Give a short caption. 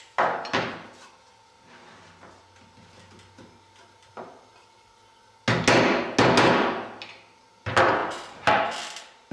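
Wooden wing ribs being tapped down into notches in a wooden spar.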